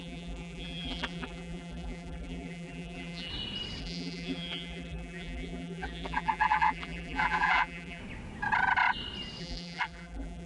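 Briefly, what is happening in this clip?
Songbirds chirping and trilling.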